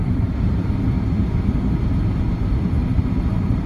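Steady low rumble of jet engine and airflow noise in the cabin of a Boeing 787-9 on approach to land, heard from a front window seat beside the engine, with a few faint steady high tones over it.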